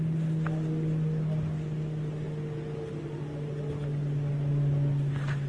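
Steady engine drone: a low hum with a few overtones, its pitch sinking slightly near the end. A brief high tick sounds under a second in.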